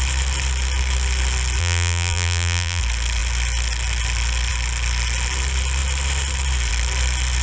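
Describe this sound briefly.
Go-kart's small single-cylinder engine running at a steady speed as the kart drives along a snowy road, with little change in pitch.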